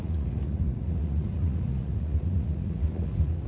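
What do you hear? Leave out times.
Car driving.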